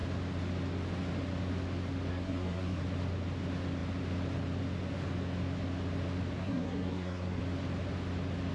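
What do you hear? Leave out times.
Passenger ferry's diesel engines running steadily at cruising speed, a deep even hum under the constant rush of the propeller wash churning behind the stern.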